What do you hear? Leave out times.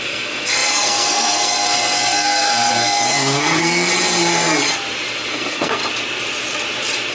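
Belt-driven table saw with a ripping blade ripping a 1x8 board lengthwise to trim off a knotted edge.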